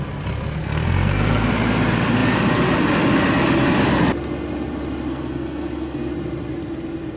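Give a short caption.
Backhoe loader's diesel engine running under a steady wash of noise.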